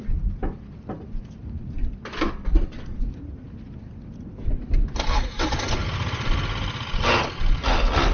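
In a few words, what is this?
utility vehicle engine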